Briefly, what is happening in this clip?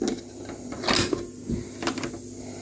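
Mechanical clicks and clunks from a cassette deck's cassette door and piano-key transport buttons being handled.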